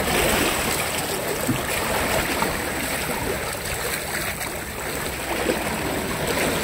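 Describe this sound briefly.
Black Sea waves washing onto the shore.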